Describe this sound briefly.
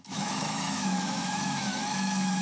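Hand-held electric drill boring a 35 mm concealed-hinge cup hole into a plywood door, the motor's pitch wavering as the bit bites, with two very brief stops.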